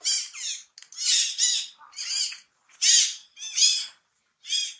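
A young long-tailed macaque crying: a rapid series of short, high, wavering calls, about ten in all.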